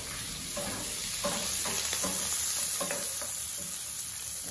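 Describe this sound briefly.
Onion, curry leaves, cashews and dals sizzling in oil in a kadai, stirred with a wooden spatula that scrapes the pan in frequent short strokes.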